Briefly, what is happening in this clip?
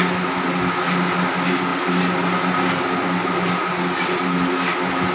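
Steady mechanical hum of a running motor, with scattered faint clicks.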